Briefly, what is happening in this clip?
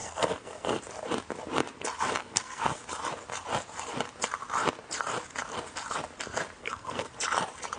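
Foam ice being bitten and chewed right at a clip-on microphone, giving a continuous run of crisp crunches and fine crackles.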